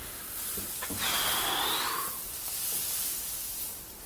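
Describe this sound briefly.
A few sharp knocks and bangs.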